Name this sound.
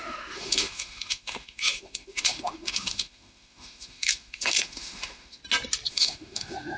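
rooster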